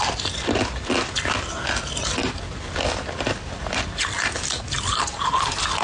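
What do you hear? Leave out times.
Thin shards of clear ice being bitten and chewed.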